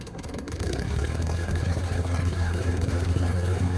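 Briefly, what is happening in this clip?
Freshly built Corvair air-cooled flat-six aircraft engine on its first runs.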